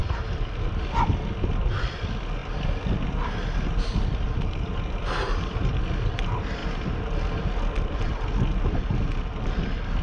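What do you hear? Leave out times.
Wind buffeting a GoPro's microphone on a moving bicycle: a steady, dense low rumble with no pauses, and a few faint short sounds scattered through it.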